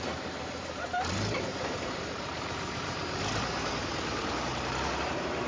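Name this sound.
tractor engine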